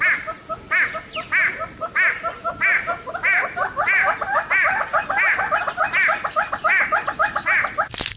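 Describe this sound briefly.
Great hornbills calling.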